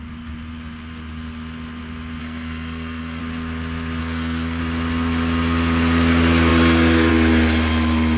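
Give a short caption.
Steady diesel engine drone of a ROPA Maus 5 sugar beet cleaner-loader working the clamp.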